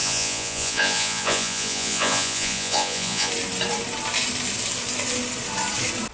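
Food sizzling as it cooks, with a steady hiss and a few sharp clicks and taps, like a utensil knocking the pan. It cuts off suddenly just before the end.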